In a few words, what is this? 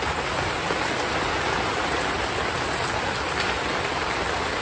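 rain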